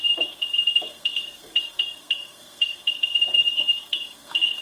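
Ludlum Model 12 count rate meter's audio speaker chirping once for each neutron the helium-3 tube detects: short, high-pitched chirps in an uneven, random patter of about five a second. This is the high count rate of the assembled polonium-beryllium neutron source. A few soft knocks come from polyethylene moderator blocks being set in place.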